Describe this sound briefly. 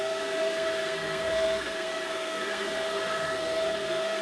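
Shark upright vacuum cleaner running on a thick area rug: a steady motor whine over the rush of suction air, unchanging as it is pushed back and forth.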